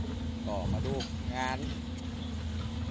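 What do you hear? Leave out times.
SANY SY205C hydraulic excavator's diesel engine running steadily at working speed as the machine digs.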